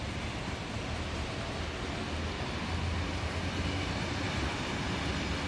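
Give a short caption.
Wagons of a freight aggregate train rolling steadily past, with the continuous noise of steel wheels running on the rails.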